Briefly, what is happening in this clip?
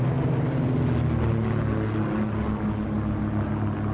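Cessna 180 propeller planes flying over in formation.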